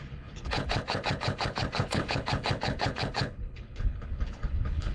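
Airsoft gun firing a rapid string of shots, about ten a second, lasting nearly three seconds before stopping.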